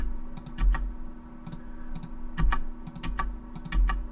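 Computer mouse clicks and keyboard key presses: an irregular run of short, light clicks, a few a second.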